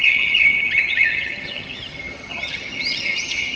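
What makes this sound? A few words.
bird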